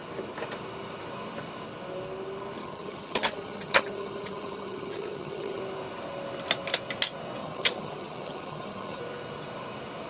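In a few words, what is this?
construction work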